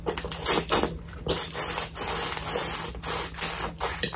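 Saucy boiled crawfish being handled and broken apart by hand: a string of irregular short wet squishes and shell crackles.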